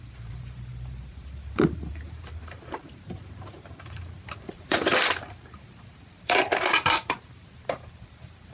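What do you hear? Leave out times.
Nerf Recon MKII spring dart blaster being primed and fired over and over: sharp plastic clacks and snaps.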